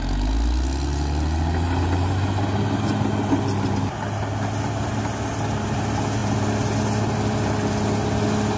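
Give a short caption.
Caterpillar D6R XL bulldozer's diesel engine working under load.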